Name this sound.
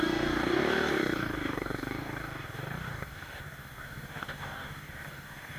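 motorcycle engine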